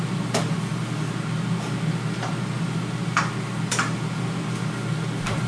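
A spoon clicking against a roasting pan a few times at irregular intervals as the vegetables and chicken are stirred, over a steady low hum.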